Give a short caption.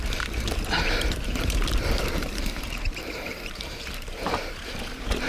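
Mountain bike descending a wet, rocky trail: frequent sharp knocks and rattles from the bike over rocks, over a steady low rumble.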